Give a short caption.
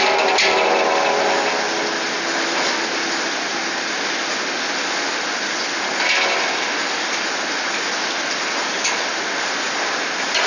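Steel wrench and saw bits knocking against a large inserted-tooth circular sawmill blade during a bit change.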